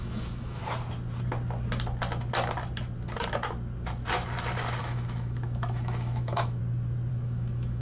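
A handful of scattered, irregular clicks and taps at a computer keyboard, over a steady low hum.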